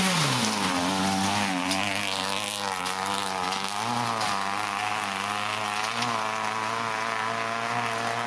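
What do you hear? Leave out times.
Old Honda Civic hatchback's engine revving hard as the car drives up a rough dirt hill, its pitch rising and falling over and over.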